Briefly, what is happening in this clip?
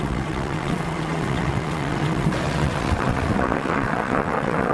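Low, steady thunderstorm rumble: wind buffeting the microphone along with rolling thunder, with no sharp crack.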